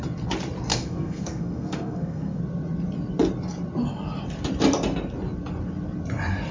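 Cardboard parcel and packaging being handled and opened: scattered knocks, clicks and rustles, over a steady low hum.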